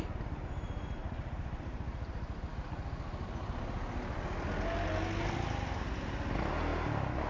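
Motorcycle engine running under the rider, recorded through a helmet microphone, with wind noise over the mic; the engine note rises about four and a half seconds in.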